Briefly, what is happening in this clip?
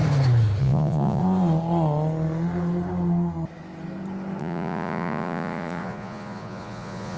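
Historic rally cars at hard throttle on a tarmac stage, one after another, their engine notes climbing and dropping through gear changes and lifts as each comes up the road and passes close by.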